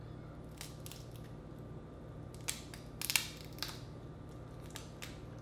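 Boiled crawfish shells being cracked and peeled by hand: scattered sharp snaps and crackles, with a cluster of them about three seconds in.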